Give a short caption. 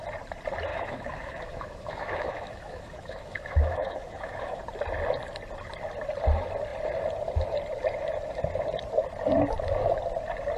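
Muffled underwater sound picked up by a submerged camera while snorkelling: an uneven gurgling and rush of moving water.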